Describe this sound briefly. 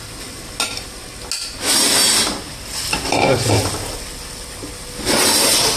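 Steel spoon clinking and scraping as marinated chicken pieces are pushed off a plate into a metal kadai and stirred, the chicken sizzling in hot oil.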